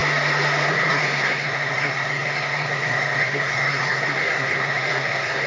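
Electric mixer grinder (mixie) running steadily under load, its stainless-steel jar grinding soaked rice into a thick batter, with an even motor hum. The level dips slightly about one and a half seconds in.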